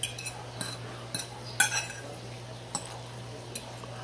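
Cutlery clinking against a dish several times while eating, the loudest click about two seconds in, over a steady low hum.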